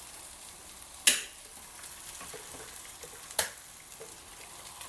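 Eggs and ground spice paste frying in hot oil in a pan, with a steady sizzle. Two sharp clicks cut through it, about a second in and again past three and a half seconds.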